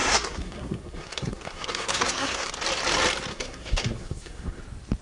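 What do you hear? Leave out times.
Plastic bag crinkling and rustling as it is opened and a new rubber coolant hose is pulled out.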